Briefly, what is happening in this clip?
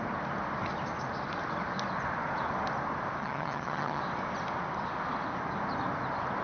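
Level crossing warning bell ringing steadily and rapidly while the barriers are down and the lights flash, with faint bird chirps above it.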